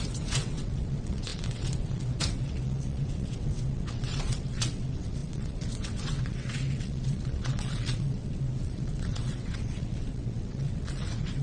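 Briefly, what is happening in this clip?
Small plastic zip-lock bags of diamond painting drills crinkling and rustling as they are handled and sorted, in short irregular crackles over a steady low hum.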